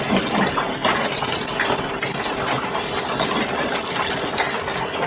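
Hot oil sizzling and crackling steadily around masoor dal kofta balls deep-frying in a pan, the kofte already golden-brown.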